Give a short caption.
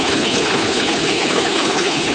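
A Boeing B-17's nine-cylinder Wright R-1820 Cyclone radial engines running with their propellers turning.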